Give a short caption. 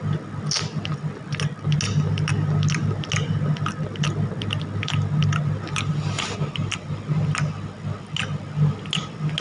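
Close-miked chewing and crunching of a deep-fried, batter-coated pakoda.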